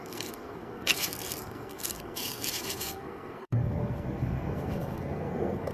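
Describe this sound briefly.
Short scrapes and rustles as a plastic float-switch counterweight is slid along its rubber-sheathed cable and the cable drags on a concrete floor, over faint steady background noise.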